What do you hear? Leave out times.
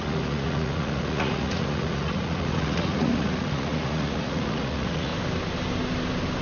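Diesel engine of a Caterpillar motor grader running steadily as it grades a dirt road, with a compactor roller's engine behind.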